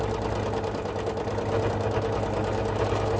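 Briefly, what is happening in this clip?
Domestic sewing machine starting up and running steadily at a fast, even speed, free-motion stitching with its feed dogs lowered, the needle's rapid strokes running together into a continuous chatter.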